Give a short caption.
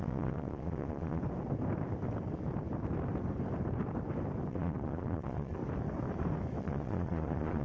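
Wind buffeting the microphone held out of a moving passenger train, over the steady running noise of the coaches on the rails.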